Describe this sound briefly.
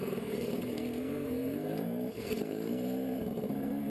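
Dirt bike engine heard close up from the rider's helmet, revving up and falling back again and again as the bike is ridden along a rough trail.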